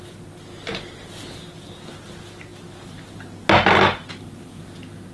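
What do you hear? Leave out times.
Trigger spray bottle spritzing the hair.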